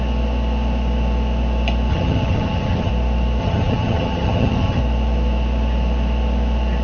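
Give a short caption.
Steady background hum made of several held tones over a faint hiss.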